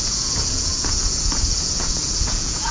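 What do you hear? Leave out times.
A steady high-pitched chorus of insects.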